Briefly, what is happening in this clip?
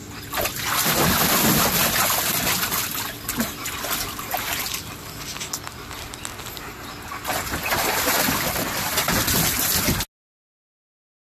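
Water splashing and sloshing in a plastic kiddie pool as a German Shepherd moves about in it, with two louder spells of splashing.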